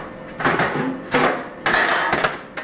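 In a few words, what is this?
serving utensils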